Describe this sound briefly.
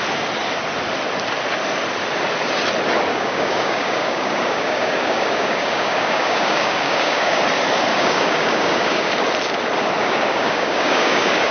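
Ocean surf: a steady rush of waves breaking and washing, with wind noise on the microphone.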